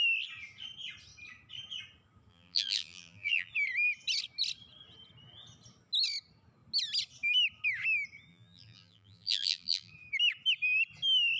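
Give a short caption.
Oriental magpie-robin singing.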